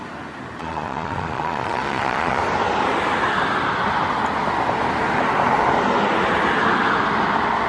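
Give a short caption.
Outdoor vehicle noise, like a vehicle passing on a road.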